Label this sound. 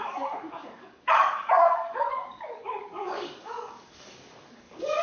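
dog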